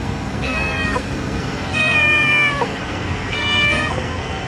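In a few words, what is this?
cat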